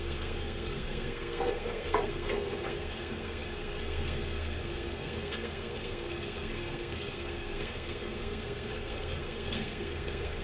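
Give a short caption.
Steady machinery hum and hiss of water spray on a pole-and-line tuna fishing boat, broken by occasional sharp knocks.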